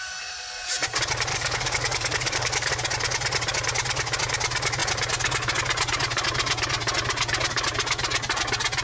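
Soviet V-55 diesel V12 tank engine cranking over, with a fast, even chugging that starts about half a second in. The engine is struggling to start, which the crew put down to air in the fuel system.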